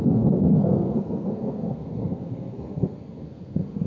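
Thunder rumbling, loudest at the start and dying away over a few seconds.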